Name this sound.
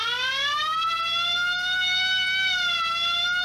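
siren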